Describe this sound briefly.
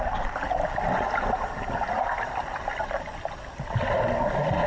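Muffled underwater noise heard through a GoPro's waterproof housing.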